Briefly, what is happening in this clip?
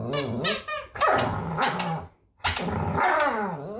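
Dogs playing over a plush toy: drawn-out whining growls that waver up and down in pitch, broken by many short, sharp barks.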